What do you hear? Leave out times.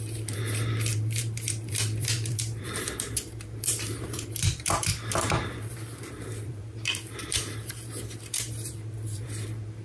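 Small scattered clicks and scrapes of a precision screwdriver turning screws out of a Bambu Lab X1C extruder's plastic housing, with a faint steady low hum underneath.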